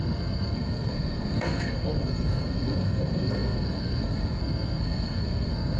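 Crickets chirping in one steady high-pitched drone, with a sharp knock about one and a half seconds in and another near the end, the second followed by a brief ring.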